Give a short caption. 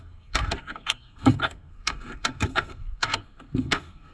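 Hand tools working the metal seat brackets of a garden tractor.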